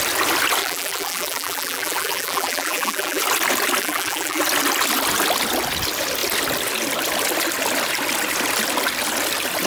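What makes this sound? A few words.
running water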